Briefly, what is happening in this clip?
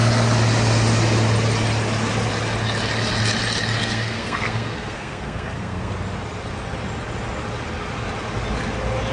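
Duewag tram running on its track, with road traffic alongside.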